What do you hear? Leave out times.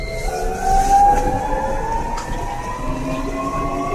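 Keio 1000 series (renewed car) VVVF inverter and traction motors accelerating from a stop: several whining tones climb steadily in pitch together.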